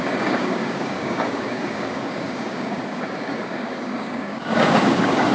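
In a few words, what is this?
electric train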